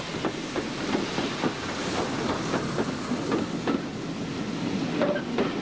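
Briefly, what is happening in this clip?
A steam train double-headed by two locomotives approaches with a steady hiss of steam that grows louder.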